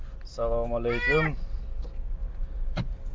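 A man's voice with a drawn-out rising and falling intonation about half a second in, over the steady low hum of a car cabin, with a single sharp click near the end.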